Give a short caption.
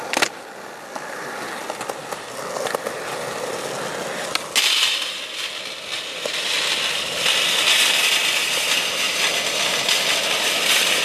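Skateboard wheels rolling on rough asphalt, a steady rush.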